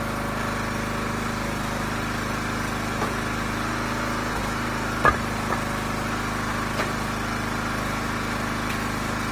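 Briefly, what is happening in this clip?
Huskee 35-ton log splitter's gas engine running steadily. A few sharp wooden knocks from the ash blocks being split and handled.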